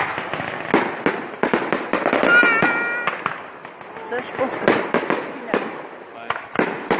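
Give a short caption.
Aerial fireworks display.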